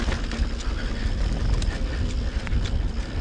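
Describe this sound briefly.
Mountain bike riding down a rough dirt trail at speed: a steady rush of wind and low rumble, with frequent rattles and clicks from the tyres and bike over the ground.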